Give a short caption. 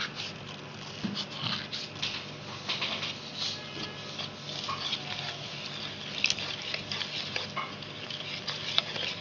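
Wire whisk stirring and scraping a dry flour-and-spice mix in a bowl, with many small clicks of the whisk against the bowl and a few sharper knocks. A faint steady low hum runs underneath.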